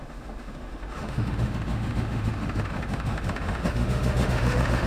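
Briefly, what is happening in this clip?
Ford pickup's diesel engine.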